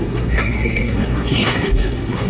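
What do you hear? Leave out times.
A few faint, light clicks and taps over a low steady hum, as olive oil is poured from a glass bottle into a ceramic frying pan; the pour itself is barely heard.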